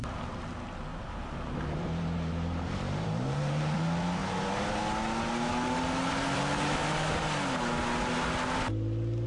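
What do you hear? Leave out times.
2024 Nissan Frontier Pro-4X 3.8 L V6 idling steadily just after a cold start through an MBRP Armor Pro stainless-steel exhaust.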